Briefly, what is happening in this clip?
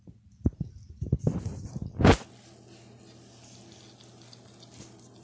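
A quick run of taps and knocks.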